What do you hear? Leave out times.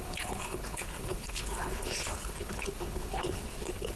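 Close-miked chewing with scattered small wet mouth clicks.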